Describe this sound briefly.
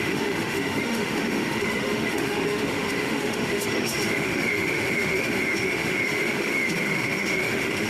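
Delta Rostock 3D printer's stepper motors running at high print speed, a steady high-pitched whine that swells and eases as the effector darts around, with faint rapid ticks over it.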